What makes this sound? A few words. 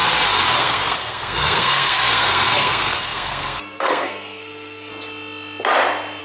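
car engine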